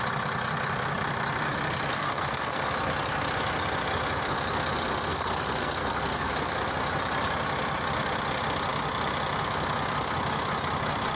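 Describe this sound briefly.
Renault Iliade coach's rear-mounted diesel engine idling steadily, heard close up through the open engine hatch.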